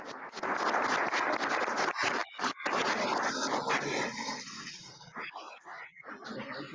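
A small audience applauding. The clapping swells about half a second in and then thins out to a few scattered claps near the end.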